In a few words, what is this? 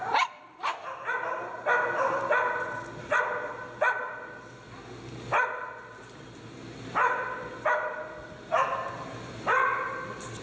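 dog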